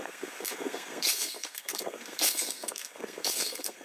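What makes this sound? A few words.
miter saw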